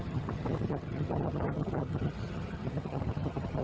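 Wind buffeting the microphone in gusts over the steady hum of a fishing boat's engine, with water churning around the hull.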